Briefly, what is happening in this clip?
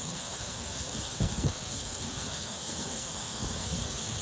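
LMS Stanier Black Five 4-6-0 steam locomotive 44871 standing with steam venting.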